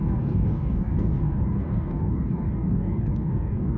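Cabin noise inside a Boeing 737 MAX on approach to landing: a steady, loud low rumble of engines and rushing air, with a faint steady hum above it.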